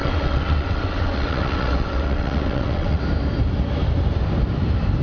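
A Boeing 747-400's four jet engines at taxi power: a steady low rumble, with a faint whine that fades about two seconds in.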